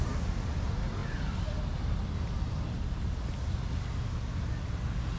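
Wind buffeting the microphone in a steady low rumble, over the even hiss of gentle surf on the beach.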